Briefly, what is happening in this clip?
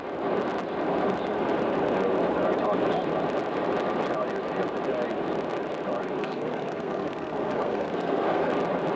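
Indistinct, muffled speech running on over steady road noise from a car driving on a highway.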